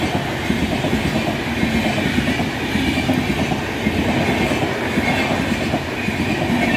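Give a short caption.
Passenger train of LHB coaches hauled by a WAP7 electric locomotive running past at speed, wheels clattering over the rail joints in a loud, steady rumble.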